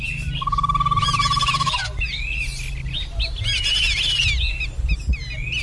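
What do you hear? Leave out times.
Bird-lure recording of small forest birds such as babblers.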